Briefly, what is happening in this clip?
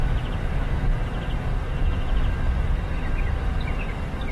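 Outdoor ambience.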